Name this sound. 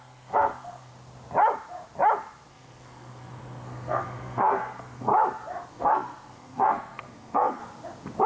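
dog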